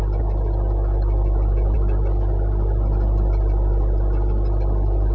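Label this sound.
hum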